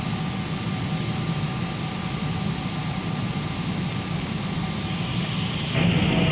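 Steady engine and air noise inside the cabin of a Boeing 777 airliner on its descent to land: a low rumble with faint steady tones in it, which steps up louder about five and a half seconds in.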